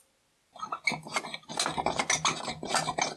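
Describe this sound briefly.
Pliers gripping and working a rusty wire hinge pin out of a corroded cast-iron charcoal iron.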